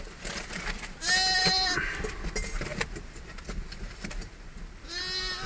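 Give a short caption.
Sheep bleating.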